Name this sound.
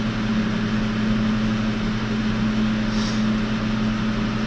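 hum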